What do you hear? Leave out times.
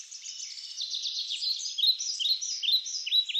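Songbirds singing in repeated quick chirping, trilling phrases.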